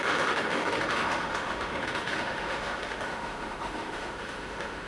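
A thin stream of alcohol from a plastic bottle pattering onto the plastic wrapper of an instant-noodle packet: a fast crackle of small splashes, loudest at the start and slowly fading as the stream thins.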